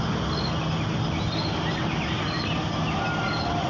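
Rural outdoor ambience: a steady background hum and hiss, with a faint high chirp repeating about once a second.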